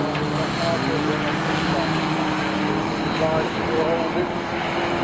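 Engines of junior saloon autograss cars racing on a dirt track, one engine's note climbing steadily as it accelerates away down the straight.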